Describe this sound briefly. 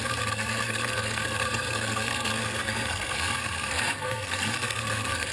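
Supercharged alcohol-burning 540 cubic-inch V8 of a flatbottom drag boat running on the water, a new engine on its first test outing. It holds a steady note for most of the first two-thirds.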